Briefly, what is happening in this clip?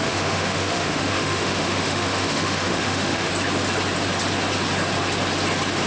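Aquarium water running steadily, a continuous splashing trickle like a filter return or overflow, over a low steady hum.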